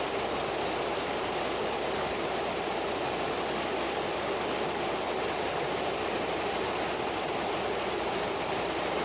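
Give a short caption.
Steady rushing of a shallow, fast river running in white riffles over rocks.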